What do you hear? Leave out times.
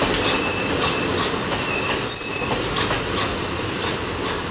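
Indian Railways express passenger train running on the rails, its wheels clattering over rail joints.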